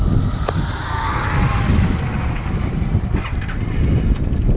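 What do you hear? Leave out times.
Wind buffeting a phone microphone in open country.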